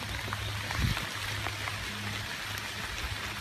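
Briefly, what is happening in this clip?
Steady rain falling on the trees and undergrowth, an even hiss throughout.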